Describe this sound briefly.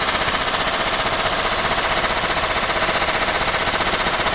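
Washing machine shaking itself apart, its drum and cabinet clattering in a rapid, continuous hammering that stays loud and steady throughout.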